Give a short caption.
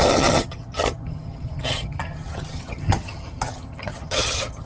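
A man slurping spicy cold noodles in a series of short, noisy slurps, with wooden chopsticks scraping against a stainless steel bowl as he scoops up the last of the noodles.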